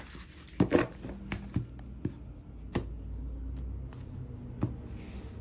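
A deck of tarot cards being handled by hand: the deck is split and set down on a wooden table, giving a scattering of sharp card clicks and taps, with a brief brushing sound about four and a half seconds in, over a low steady hum.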